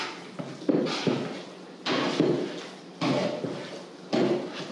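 A metal fork mashing avocado for guacamole in a wooden bowl, knocking against the bowl about once a second with each stroke.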